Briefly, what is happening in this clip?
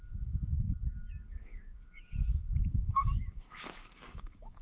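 Low rumbling noise on the microphone in three stretches.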